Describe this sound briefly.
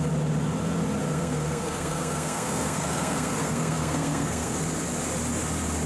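Chiltern Railways Class 165 diesel multiple unit's underfloor diesel engines running as it moves along the platform.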